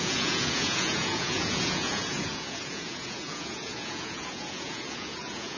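Two-storey house collapsing into a flooded river, its foundation washed out from beneath. There is a loud crash and churning of water for about the first two and a half seconds, then the steady rush of the muddy floodwater.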